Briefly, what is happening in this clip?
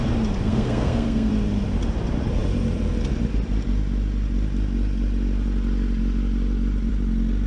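Honda CBR sportbike's inline-four engine heard from the rider's seat: wind rush and a falling engine note as the bike slows.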